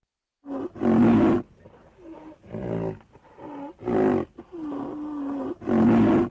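A run of loud, pitched animal calls, put to the sound track as a rhinoceros's call. They start about a second in, after silence, and come one after another with a wavering tone. The strongest calls fall about every two and a half to three seconds, and one long held call comes shortly before the end.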